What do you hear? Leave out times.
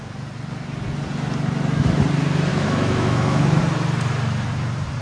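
A motor vehicle passing by.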